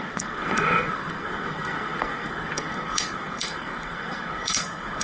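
Small sharp clicks and taps of a thin metal pick prying at a glued-on plastic part of a 1/64 scale model truck. About half a dozen scattered clicks, the loudest a quick double click about three-quarters of the way through.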